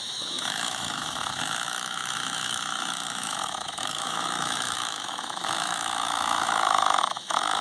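Rapala corded electric fillet knife running steadily, its reciprocating double blades sawing through a catfish head to free the cheek meat. The motor cuts out for a moment about seven seconds in.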